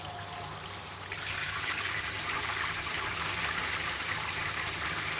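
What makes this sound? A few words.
running water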